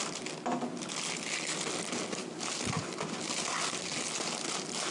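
Paper towel and disposable plastic gloves crinkling and rustling as raw chicken pieces are patted dry, with many light, irregular taps.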